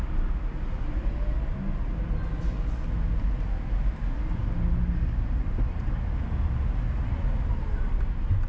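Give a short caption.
A car driving on city streets: a steady low rumble of engine and road noise, with the engine's pitch rising and falling faintly a few times.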